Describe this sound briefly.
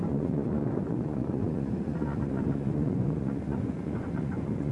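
Ignited natural gas blowout at a land drilling rig: gas from a shallow pressurized pocket jetting uncontrolled from the well and burning, a deep, steady rush like a jet engine.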